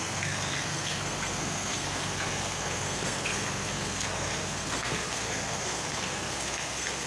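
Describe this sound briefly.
Steady rain falling, with many individual drops ticking sharply close by.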